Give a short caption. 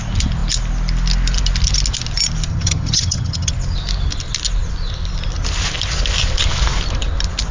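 Metal climbing hardware on an arborist's harness jingling and clinking, with scattered sharp knocks, over a steady low rumble.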